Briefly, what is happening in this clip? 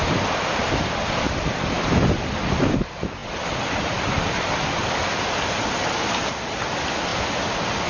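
Swollen river in flood rushing steadily past.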